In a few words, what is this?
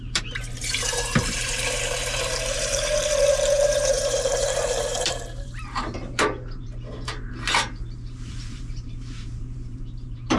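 kettle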